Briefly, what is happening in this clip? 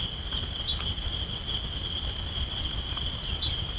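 An insect's steady high-pitched trill, one unbroken tone.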